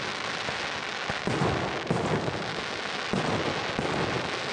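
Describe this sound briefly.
Aerial fireworks display.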